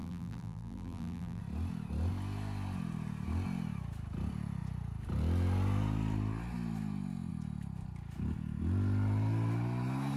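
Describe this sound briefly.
Hero Splendor's single-cylinder four-stroke motorcycle engine revved in a string of short blips.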